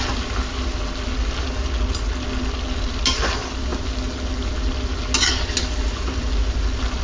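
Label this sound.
frying pan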